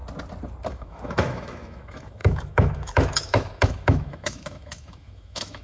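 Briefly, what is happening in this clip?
Hammer driving nails to fasten vinyl siding to a house wall.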